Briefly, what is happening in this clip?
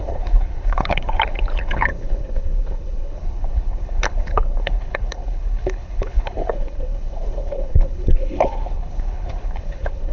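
Underwater sound picked up by a submerged camera.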